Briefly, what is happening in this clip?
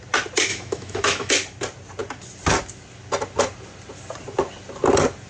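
A sewing machine's extension table being handled and fitted onto the machine bed: a run of irregular clacks and knocks.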